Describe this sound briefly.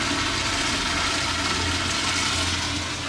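Commercial flushometer toilet flushing.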